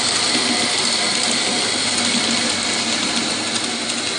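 A 1979-vintage N scale Union Pacific gas turbine model locomotive running on the track: a steady, faint mechanical whirring and ratcheting of its small motor, gears and wheels.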